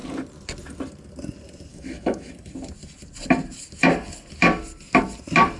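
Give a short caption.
Sharp metallic clinks of a wrench being worked on a loosened AHC suspension accumulator.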